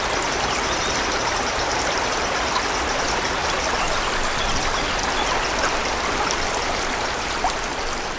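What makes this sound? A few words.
aquarium water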